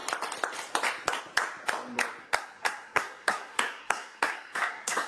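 A small group clapping in steady applause, about three claps a second.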